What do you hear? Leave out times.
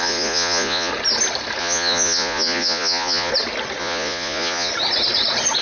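Small birds singing in repeated quick, high trills and chirps over the steady rush of a shallow rocky stream.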